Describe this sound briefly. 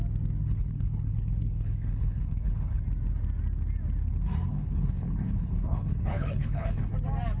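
Demolition derby minivan's engine running steadily, heard from inside the stripped cab, with voices shouting over it at times.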